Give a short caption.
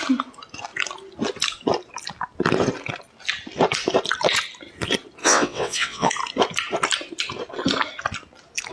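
Close-miked chewing and biting of juicy fruit: quick, irregular wet crunches and mouth smacks.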